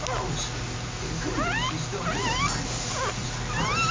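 Dog whimpering: a run of short, high-pitched whines, each rising in pitch, several in the middle and a few more near the end.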